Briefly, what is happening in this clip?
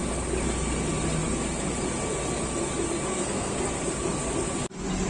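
Steady background of aquarium air pumps and water bubbling in the tanks, with a low hum.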